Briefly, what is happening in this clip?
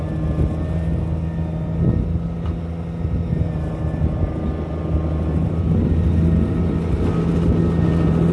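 Farm tractor's diesel engine running as its front-end loader pushes through drifted snow.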